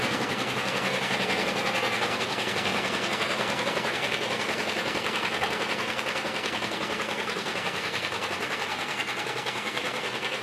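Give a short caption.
Antique John Deere two-cylinder tractor engine running hard under full load while pulling a weight-transfer sled, a steady loud chugging that holds for the whole pull.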